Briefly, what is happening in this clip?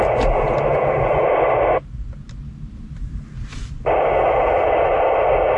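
1200-baud packet radio data bursts from an ICOM 7100 transceiver: the ping packets going out and coming back over the air.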